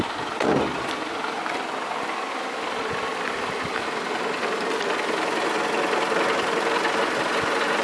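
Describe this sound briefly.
Renault Modus 1.2 16v four-cylinder petrol engine idling steadily, heard from outside the car.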